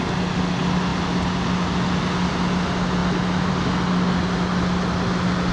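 Steady rushing of a waterfall, an even hiss-like roar with no breaks, over a steady low hum.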